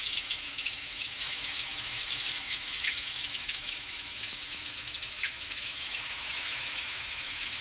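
Stuffed bitter gourds sizzling as they go into hot oil in a kadhai: a steady sizzle with scattered crackles and pops.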